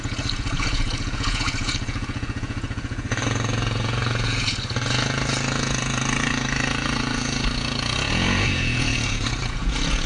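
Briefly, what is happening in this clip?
ATV engine running steadily.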